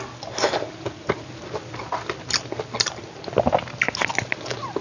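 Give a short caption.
A person chewing mouthfuls of puri (deep-fried Indian bread) dipped in curry, close to the microphone, with many short, irregular wet smacks and crunchy clicks of biting and chewing.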